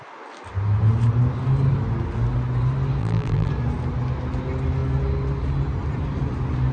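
A motor vehicle's engine running close by: a loud, low, steady rumble with a hum that starts suddenly about a second in.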